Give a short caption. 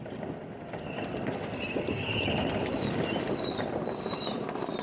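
Many fireworks going off across a neighbourhood at once: a steady din of crackling and pops.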